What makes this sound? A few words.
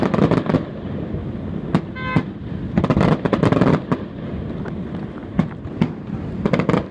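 fireworks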